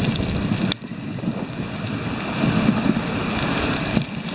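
Wind rumbling on the microphone and a dog sled's runners sliding over packed snow as the sled moves along, a steady noise with a brief drop about a second in.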